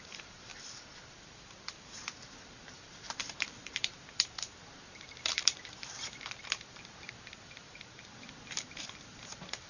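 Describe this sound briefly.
Small card gift tags being handled and slid out of a paper envelope: quiet, scattered light clicks, taps and rustles of card and paper.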